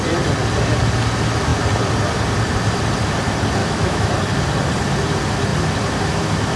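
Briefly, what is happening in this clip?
A large sedan's engine running at idle as it pulls up and stops.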